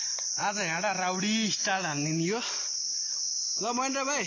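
Insects droning steadily at a high pitch, one unbroken shrill hum. A man's voice speaks three short phrases over it.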